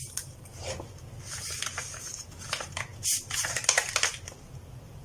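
Paper and cardboard rustling and crinkling as hands handle and fit together paper-covered cardboard tubes, in irregular scrapes with a busier flurry about three to four seconds in.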